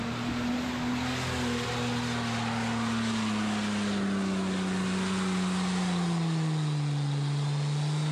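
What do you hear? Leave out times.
Toyota Land Cruiser pickup's engine held at high revs under heavy load as the truck churns through deep mud, with a loud hiss of tyres and mud under the steady engine note.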